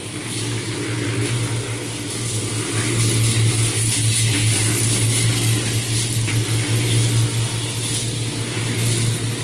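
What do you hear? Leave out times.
A machine running steadily with a low hum and a hiss on top that swells and fades in a slow, uneven rhythm.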